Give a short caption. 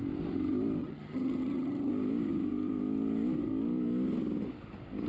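Dirt bike engine revving up and easing off again and again as it is ridden along a rough trail.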